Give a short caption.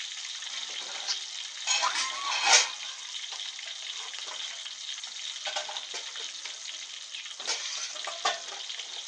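Whole barramundi deep-frying in a wok of hot oil: a steady sizzle throughout.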